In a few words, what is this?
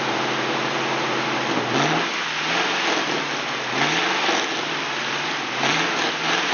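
car engine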